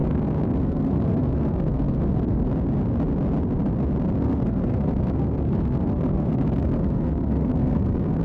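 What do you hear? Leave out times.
Airbus A320 cabin noise while climbing after takeoff: the engines at high thrust and rushing airflow, heard from inside the cabin as a loud, steady, low-pitched noise that does not change.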